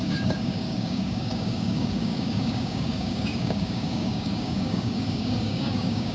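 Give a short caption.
Gas burner roaring steadily under a street-cart wok as noodles stir-fry and sizzle in it, with a couple of light clinks of the metal spatula.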